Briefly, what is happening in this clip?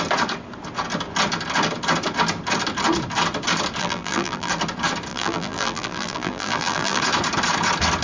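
Hand ratchet wrench clicking rapidly as it is worked back and forth to run down a bolt.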